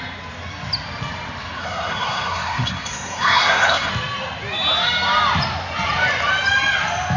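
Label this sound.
referee whistle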